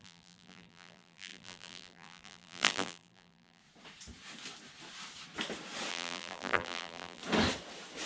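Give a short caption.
Cardboard box being handled.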